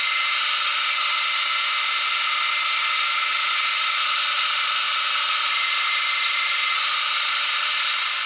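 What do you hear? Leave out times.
Deckel FP1 milling machine running.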